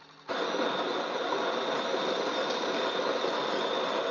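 SPINN coffee machine's built-in grinder starting abruptly under half a second in and running steadily, grinding beans at the start of a brew cycle.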